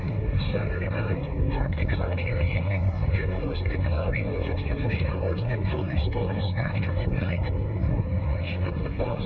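Automated NOAA Weather Radio voice reading the forecast through a radio receiver, half-buried under steady static and low rumbling hum, the words indistinct.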